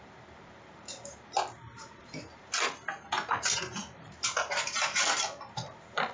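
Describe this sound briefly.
Packs of Upper Deck hockey cards and the cards inside being handled: irregular crinkling and rustling of wrappers and card stock, with sharp clicks and snaps.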